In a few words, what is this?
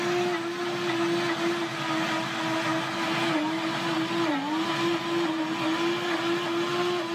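blender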